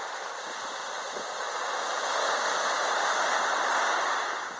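Small sea waves breaking and washing up the beach: a steady hiss of surf that swells, then eases off about four and a half seconds in before building again.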